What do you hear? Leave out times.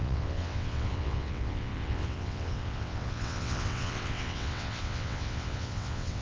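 Steady low rumble of street traffic.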